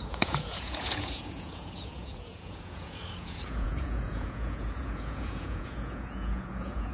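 Outdoor ambience by a creek with insects chirping faintly, a few light clicks, and a low rumble starting about halfway in.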